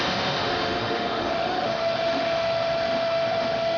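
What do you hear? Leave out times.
Automatic stretch-film pallet wrapper with top-sheet dispenser running.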